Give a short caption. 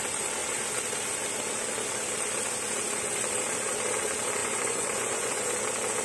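Small lapidary trim saw running.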